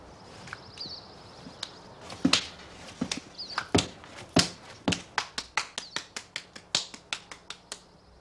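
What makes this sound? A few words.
clay patting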